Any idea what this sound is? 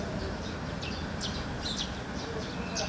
Soundscapes > Urban
Ambient sounds from my flat in West Africa. You can hear birds chirping in the trees and traffic police directing traffic. This was recorded during the afternoon rush hour where people tend to drive a little aggressively.